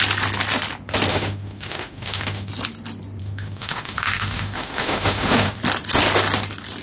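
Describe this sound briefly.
Cellophane wrapper of a biscuit pack crinkling and tearing as it is cut with a knife and pulled off by hand, a dense irregular run of crackles with a few short pauses.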